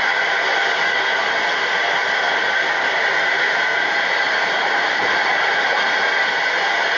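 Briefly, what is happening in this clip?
Steam tank locomotive standing still and blowing off steam: a steady, unbroken hiss.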